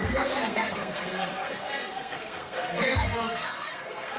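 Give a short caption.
Indistinct talk and chatter of several people, echoing in a large hall.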